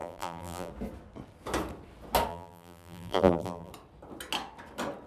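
Putty knife prying at the side clips of a Whirlpool Cabrio dryer's top panel: a run of sharp clicks and clunks with scraping as the clips let go and the top is lifted open. The loudest clunk comes about three and a half seconds in.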